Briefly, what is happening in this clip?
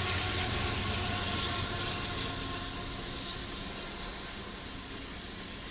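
Union Pacific diesel freight locomotives passing close and pulling away: a deep engine drone with steady wheel and rail noise, slowly fading.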